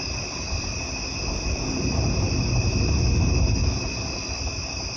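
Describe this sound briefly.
Steady chorus of night insects, shrilling in several high, even bands. Under it, low rumbling swells rise and fade.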